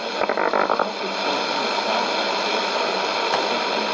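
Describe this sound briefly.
Shortwave broadcast received on a Sony ICF-2001D portable: steady static hiss, with a sermon talk breaking through faintly in two crackly stretches.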